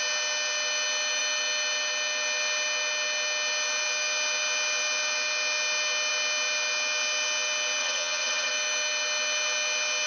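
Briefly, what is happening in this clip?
Four trim routers (Kobalt, Makita, Bauer and a cheap unbranded one) running together at top speed with no load, a loud, steady whine made of many high tones at once.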